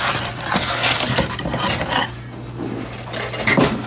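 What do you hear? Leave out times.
Cardboard trading-card box and its foil packs being handled: a run of light knocks and rustles.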